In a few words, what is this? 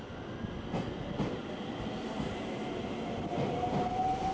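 electric train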